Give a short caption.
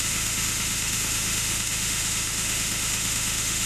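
Tractor engine running steadily.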